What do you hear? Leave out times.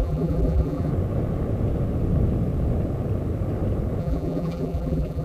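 Steady low rumble of a mountain bike being ridden, picked up by the bike's camera: wind on the microphone and tyre noise on the trail.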